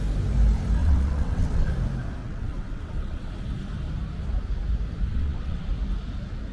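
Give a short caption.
City street ambience.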